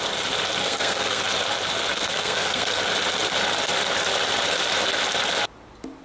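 Food sizzling in a pan: a steady crackling hiss over a low hum, which cuts off about five and a half seconds in.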